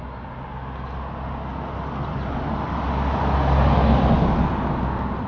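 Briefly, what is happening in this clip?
A road vehicle passing by.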